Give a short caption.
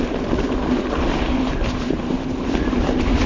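Mountain bike riding down a dirt singletrack: tyres rolling over dirt and rock with a constant rattle, and frequent clicks and knocks from the bike over bumps, over a steady hum.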